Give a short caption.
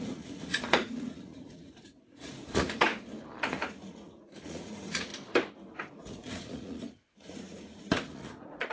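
Foosball table in play: rods rattling and sliding in their bearings while the plastic men knock the ball, with sharp clacks of the ball against the men and the table walls.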